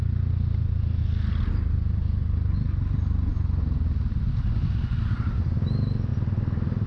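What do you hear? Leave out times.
Motorcycle engine running as the bike rides along a road.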